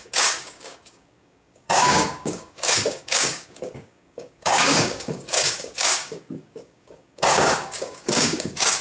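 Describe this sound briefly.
Nerf Hyper Impulse-40 blaster being primed and fired over and over.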